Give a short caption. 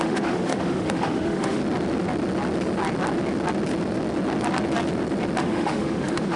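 Steady, loud cabin noise of a Boeing 737-800 in its climb: the drone of its CFM56 engines and rushing airflow. Frequent small clicks and ticks run through it.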